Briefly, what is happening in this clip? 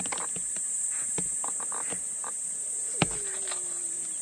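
Steady high-pitched insect chorus, with scattered soft taps and clicks.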